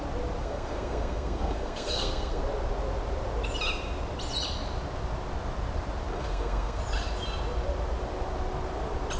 Zoom H4n, calling chick. 3rd World Listening Day.